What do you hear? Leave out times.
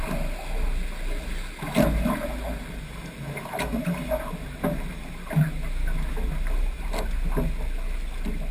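Water lapping and slapping against a small aluminum boat's hull over a steady low rumble, with a few sharp knocks and clicks scattered through.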